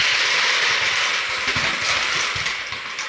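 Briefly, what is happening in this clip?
A shuffler combat robot's cam-driven walking mechanism running, its gears whirring and its UHMW plastic feet scraping and clattering on a concrete floor.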